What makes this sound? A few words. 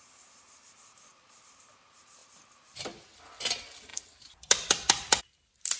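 spice jar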